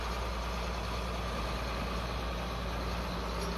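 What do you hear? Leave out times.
John Deere 8650 four-wheel-drive tractor's diesel engine running steadily at a low speed.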